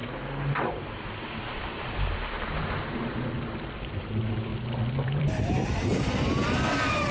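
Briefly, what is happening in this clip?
Traxxas Spartan RC speedboat's brushless motor whining at high speed over the hiss of its spray.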